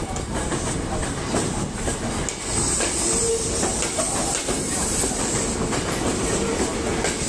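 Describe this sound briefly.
Hankyu 1300 series electric train rolling slowly over the points into the depot, its wheels clattering over rail joints and switches.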